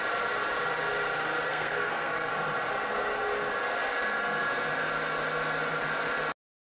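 CNC lathe running with a steady whir and a constant high whine. It cuts off suddenly near the end.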